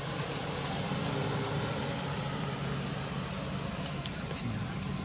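Steady low rumble of outdoor background noise with a faint low hum. A couple of faint high ticks come about four seconds in.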